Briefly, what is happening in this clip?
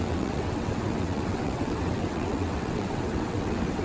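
Whitewater rapids of the Menominee River rushing over rock ledges, a steady loud wash of water noise.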